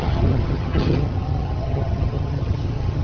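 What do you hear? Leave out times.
Hankyu Kobe Line train's double sliding doors closing.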